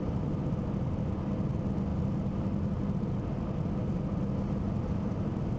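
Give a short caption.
Steady cabin drone of an Airbus A319 airliner on approach, heard from a window seat beside the wing: jet engines and airflow in a constant rumble with a low hum, unchanging throughout.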